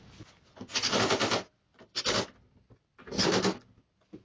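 Plywood strip with protruding screw tips pressed against and lifted off a plywood slide: three short bursts of wood scraping and rattling, about a second apart.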